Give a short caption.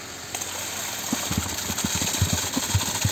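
Concrete pump running steadily while concrete is pushed through its delivery hose.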